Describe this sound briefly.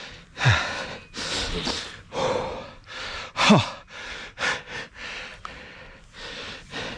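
A man breathing hard and gasping.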